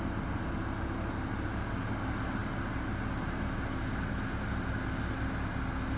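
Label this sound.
motor grader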